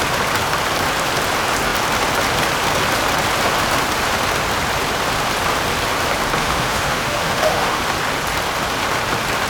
Berlin Bürknerstr., backyard window - spring rain, thunder
rain and thunder at night
(Sony PCM D50)
Berlin, Germany, 12 June 2019